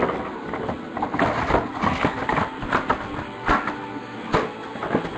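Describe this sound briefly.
Handling noise close to the microphone: a string of irregular clicks, taps and knocks, with rustling, as cards and the camera are moved about on a tabletop.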